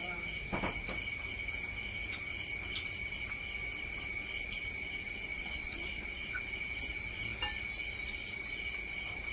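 Night insects trilling steadily in two continuous high tones, with a fainter, higher chirp repeating at an even pace. A single soft knock near the end.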